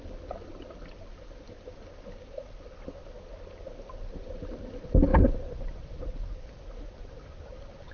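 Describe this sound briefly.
Underwater ambience picked up by a camera held below the surface in shallow water: a steady muffled rush with a faint hum.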